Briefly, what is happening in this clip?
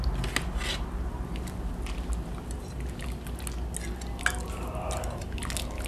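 Soup broth being ladled from a pot into a clay bowl: liquid pouring and dripping, with a few short clicks of the ladle against the bowl and pot.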